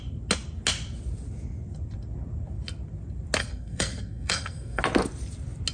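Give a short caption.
Claw hammer tapping a small part onto a parking brake shoe.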